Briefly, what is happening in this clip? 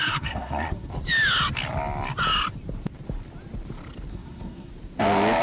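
Zebra calling.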